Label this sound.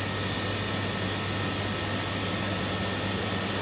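spatula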